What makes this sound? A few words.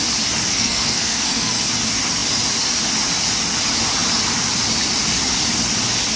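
flowing water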